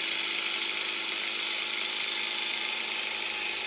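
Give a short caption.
Electric sheep shears (BEETRO 500W, six-speed) running steadily while trimming the pile of a tufted rug. They come up to speed in the first moment.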